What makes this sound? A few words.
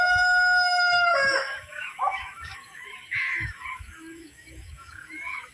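rooster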